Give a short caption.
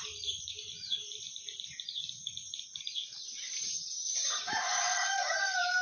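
Chickens.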